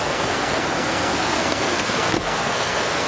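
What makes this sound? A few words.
river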